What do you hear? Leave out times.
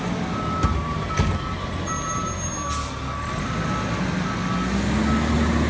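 Diesel garbage truck with a front-mounted cart-lifting arm working at the curb: the engine revs up and down as the hydraulics lift and dump a yard-waste cart, with several short air-brake hisses.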